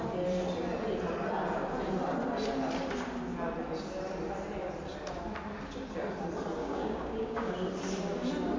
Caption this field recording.
- Interlude - Presentation of Conference Pierre Schaeffer: mediArt